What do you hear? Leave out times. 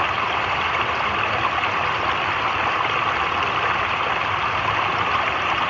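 Heavy rain falling on a slow creek and the leaves around it, a steady, even hiss that never changes.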